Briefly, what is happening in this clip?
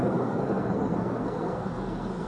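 High-pressure water jets of a touchless car wash spraying over the car, heard from inside the cabin.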